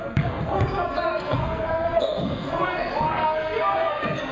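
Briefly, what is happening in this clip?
Basketball being dribbled and bounced on a hardwood gym floor during a game, with players' and spectators' voices echoing around a large hall.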